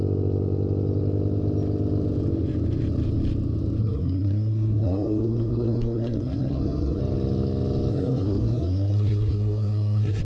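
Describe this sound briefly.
Off-road buggy engine running under way, with clatter and rattling from the ride.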